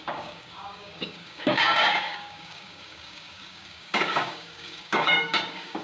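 Green chillies sizzling as they fry in mustard oil with masala, stirred with a steel spatula that scrapes the pan in several short, loud strokes, the first about two seconds in.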